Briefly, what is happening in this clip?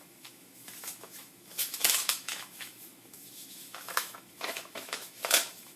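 Sticker sheets and their plastic sleeves rustling and crinkling as they are picked up and shuffled through by hand.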